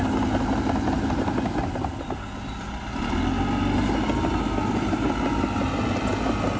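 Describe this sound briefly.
Crawler bulldozer diesel engine running steadily as it pushes soil, a continuous low engine hum.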